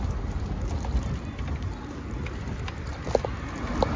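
Low, jittery rumble and rattle of a small vehicle being ridden along an uneven sidewalk, the ride shaking over the paving, with a sharp knock a little after three seconds in.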